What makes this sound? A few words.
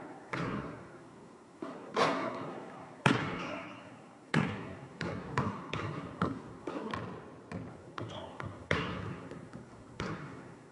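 basketball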